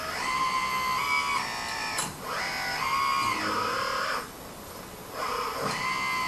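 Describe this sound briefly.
Hydraulic pump and valves of a Huina K961 1/16-scale RC excavator whining in four runs as the swing, boom, arm and bucket are worked, the pitch stepping up and down with the load, with short pauses between moves. The pump starts by itself whenever a function is operated.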